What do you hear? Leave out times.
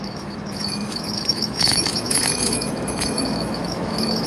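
Bicycle rattling and jingling as it rides over pavement.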